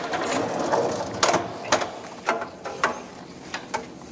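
Plastic bag of soft-serve mix rustling as it is handled, then a series of irregular clicks and knocks as the stainless steel mix drawer is slid shut on its rails.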